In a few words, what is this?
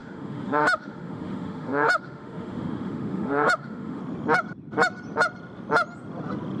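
goose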